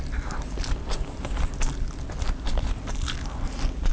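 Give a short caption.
A person eating: repeated bites, crunching and chewing, with many sharp crunches scattered throughout.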